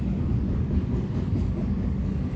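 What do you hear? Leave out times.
Double-stack intermodal train's well cars rolling past.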